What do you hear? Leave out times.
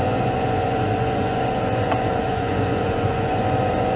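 Spray booth exhaust fan running: a steady drone with a few held tones over a low hum, unchanging throughout.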